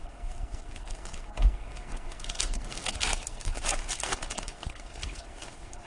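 Foil wrapper of a Panini Contenders football card pack crinkling and being torn open: a soft bump about one and a half seconds in, then a quick run of crackles from about two and a half to four and a half seconds in.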